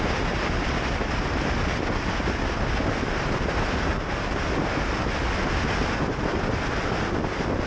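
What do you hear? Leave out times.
Heavy wind noise on the microphone of a motorcycle moving at road speed: a loud, steady rush that covers any engine sound.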